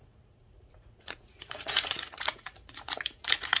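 Soft plastic pouch of disinfecting wipes crinkling as it is handled, starting about a second in as a quick run of crackles.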